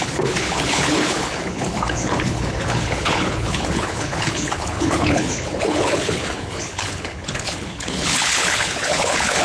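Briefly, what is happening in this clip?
A group of piglets slurping and lapping soaked bran mash from a trough, an irregular wet splashing and sloshing.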